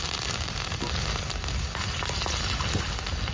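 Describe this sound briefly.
A large chunk of meat searing in hot oil on a big black steel disc pan over a campfire: a continuous sizzle with fine crackling.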